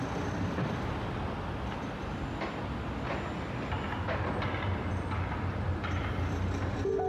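Steady rumble of a moving vehicle heard from on board, with a few light clicks. Near the end a loud steady tone begins suddenly.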